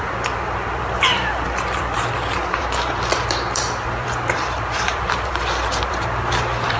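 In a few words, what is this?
monkey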